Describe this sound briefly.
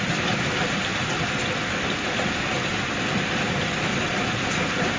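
Steady rain, an even hiss that holds at one level without breaks.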